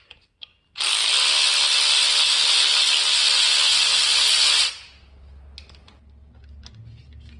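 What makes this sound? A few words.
electric ratchet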